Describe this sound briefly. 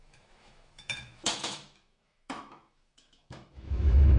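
Light clinks and knocks of mugs and small objects handled on a table.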